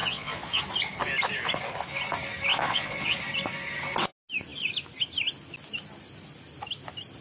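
Young chicks peeping in short, falling chirps, with scattered light taps as they peck at feed on cardboard. About halfway through, the sound changes to a steady high cricket trill with a few fainter peeps.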